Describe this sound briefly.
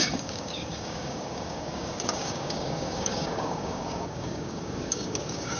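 Phalsa berries bubbling in liquid in an aluminium saucepan while a metal ladle stirs them, clinking against the pot several times.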